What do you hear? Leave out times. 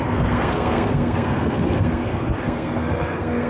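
London Underground Northern line train running past the platform with a steady rumble.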